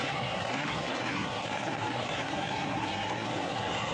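Top alcohol dragster engine running loudly at idle, with two brief surges, one right at the start and one about a second and a quarter in.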